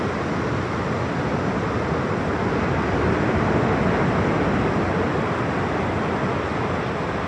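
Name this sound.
ocean surf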